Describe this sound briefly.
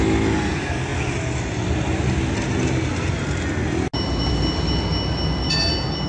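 A tram running on its rails with a steady rumble.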